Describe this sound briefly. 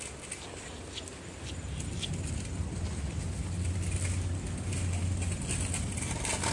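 Ocean surf breaking and washing on the shore, with wind rumbling on the microphone.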